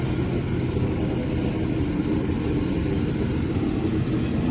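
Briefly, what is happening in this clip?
Diesel engine of a road-rail vehicle running steadily as it pulls a Plasser & Theurer track-tamping work train along rail.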